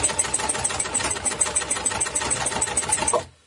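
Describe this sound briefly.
Janome Free Arm Lightweight sewing machine running fast, stitching through fairly dense fabric with a loud, rapid rattle.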